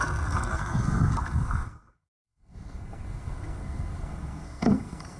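Water sloshing around a kayak as it is paddled along a shallow spring-fed river. The sound breaks off to silence for about half a second. A quieter steady water hiss follows, with one sharp knock or splash near the end.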